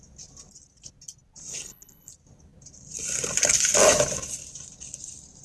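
Trail-camera audio of a raccoon at a wire cage guarding an acorn seed tray: light, irregular scratching and patter, then a louder scraping rustle about two and a half to four and a half seconds in.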